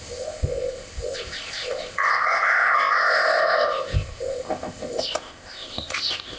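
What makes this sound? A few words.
birds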